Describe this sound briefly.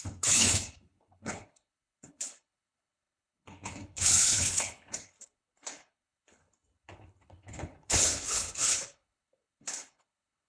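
Cordless drill backing out quarter-inch screws from a refrigerator's plastic evaporator cover, running in several short bursts with pauses between screws.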